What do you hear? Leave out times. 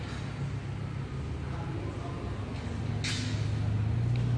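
Honda Civic Turbo's engine running at low revs as the car creeps slowly forward.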